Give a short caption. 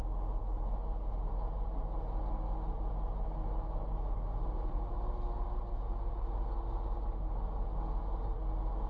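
Ural logging truck's YaMZ-238 V8 diesel running steadily under way.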